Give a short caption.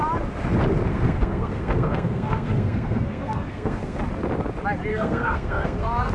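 Heavy storm wind and rain as a steady rushing noise, with gusts buffeting the microphone.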